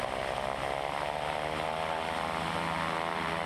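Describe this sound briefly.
Briggs & Stratton Vanguard engine and pusher propeller of an ultralight trike, running at low throttle while it rolls over a grass strip, with a few knocks and rattles.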